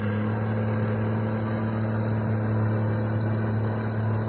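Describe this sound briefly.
Trial truck's engine revving hard under load as the truck climbs a steep dirt mound.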